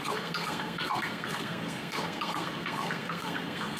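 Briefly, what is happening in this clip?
A pit bull lapping water from a stainless steel bowl.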